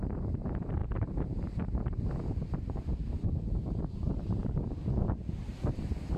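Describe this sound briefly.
Wind buffeting a phone's microphone: a loud, steady low rush with constant crackling gusts.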